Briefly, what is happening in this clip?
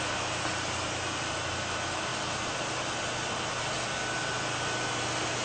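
Steady mechanical hum with a constant hiss and a faint high whine, unchanging throughout.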